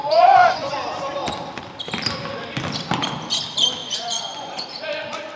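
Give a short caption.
Live basketball game sound on a hardwood gym floor.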